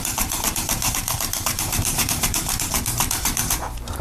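A raw unpeeled potato being pushed rapidly back and forth across a mini mandolin slicer fitted with a dual-blade peeler, cutting thin slices. It makes a fast, even run of short scraping strokes, several a second, that stops just before the end.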